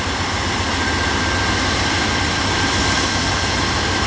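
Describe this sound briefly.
Diesel passenger locomotives running with a steady, loud low drone as trains move slowly through the station tracks. Faint steady high-pitched tones sit over the drone.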